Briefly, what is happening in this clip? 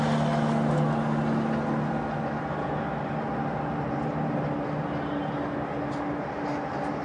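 Jet aircraft engines running at taxi idle: a steady hum with held whining tones.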